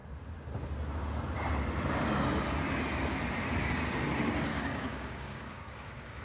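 V/Line VLocity diesel multiple unit passing at speed: a rushing roar of wheels on rail and engine rumble builds about half a second in, is loudest in the middle, and fades as the train moves away.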